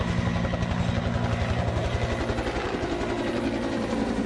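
Helicopter close by, its rotor beating in a rapid, steady chop with a steady high whine over it; the low beat thins out about three seconds in.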